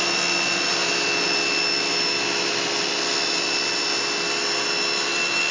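Table saw running steadily, its blade cutting through a thin HPL laminate panel: a constant whine over an even hiss.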